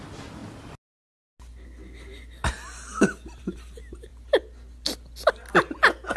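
A person's snickering laughter: a run of short giggles starting about two and a half seconds in and coming quicker toward the end.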